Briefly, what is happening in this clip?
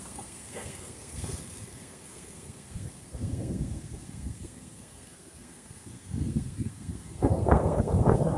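Wind buffeting the microphone in irregular gusts, over surf breaking and washing against rocks.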